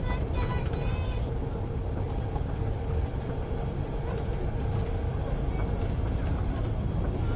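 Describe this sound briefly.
Interior of a Rennes metro line B train running between stations.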